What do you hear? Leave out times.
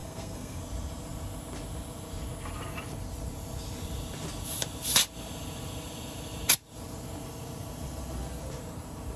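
Air hissing in short bursts from a pocket bike's tyre valve, with a few sharp clicks.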